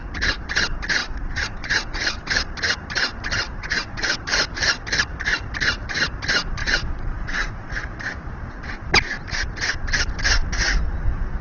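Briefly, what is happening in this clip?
Peregrine falcons calling at the nest.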